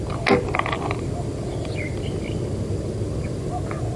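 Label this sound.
fishing reel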